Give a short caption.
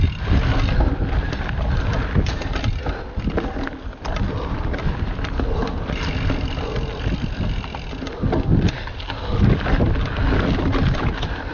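Mountain bike ridden fast over a rough, leaf-covered forest trail: wind buffets the camera microphone, and the tyres on dirt and dry leaves mix with frequent rattles and knocks from the bike over bumps.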